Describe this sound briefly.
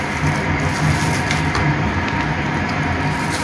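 Soft crinkling and patting of a clear plastic food glove as a hand presses on fried spring rolls on a plate, a few faint soft ticks over a low steady hum.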